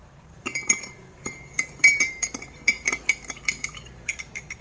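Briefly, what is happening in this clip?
A metal spoon stirring in a glass mug: rapid clinking against the glass with a bright ringing tone, in several spells separated by short pauses.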